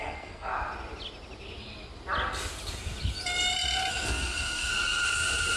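New York City subway train approaching the platform. Its sound builds from about two and a half seconds in, and high steady tones ring over the rumble as it comes closer.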